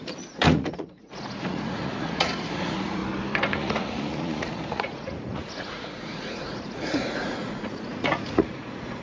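A single heavy thump about half a second in, then a steady low hum of background noise with a few scattered knocks and clicks.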